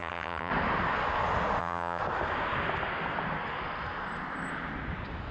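A car driving past on the road, its tyre and engine noise a steady rush that swells and then slowly fades.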